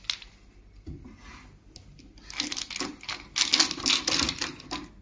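Screwdriver fitting a screw through a sheet-metal computer case into a hard disk: small metallic clicks and scraping, busiest from about two and a half to four and a half seconds in.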